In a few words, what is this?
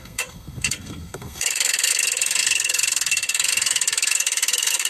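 ratchet strap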